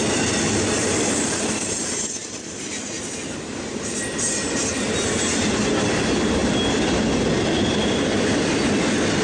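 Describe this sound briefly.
Cars of a CSX intermodal freight train rolling past: the steady rumble and clatter of steel wheels on rail.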